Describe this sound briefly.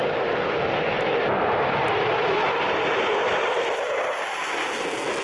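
F-15 Eagle climbing away after takeoff in afterburner: the loud, steady noise of its two turbofan engines.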